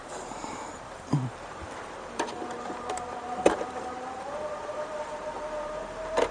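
Epson EB-X06 projector's cooling fan running with a steady whine during start-up, its pitch creeping slightly upward, with a few short sharp clicks.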